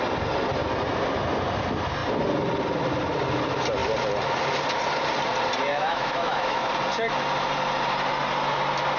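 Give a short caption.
Flight-deck noise of a Boeing 727-200 in its initial climb after takeoff: a steady, loud rush of airflow and engine noise at climb power, with a constant high hum running through it.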